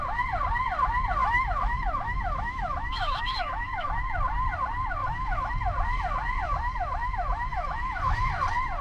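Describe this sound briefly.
Ambulance siren sounding continuously in a fast yelp.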